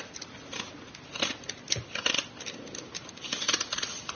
Sound effects > Other
Peeling Apples
Peeling an apple with an apple peeler
vegetable, apple, scraping, scrape, kitchen, peel, peeler, knife